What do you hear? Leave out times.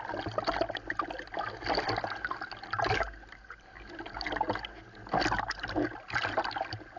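Water sloshing and gurgling around a speargun-mounted underwater camera as it moves between underwater and the surface, with many scattered knocks and clicks.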